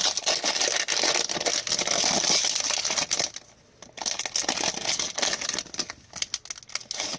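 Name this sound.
card pack wrapper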